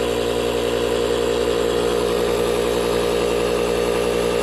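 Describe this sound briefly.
Cordless battery-powered 20 psi SUP inflator pump running steadily with a loud motor hum while it pumps air into an inflatable paddle board.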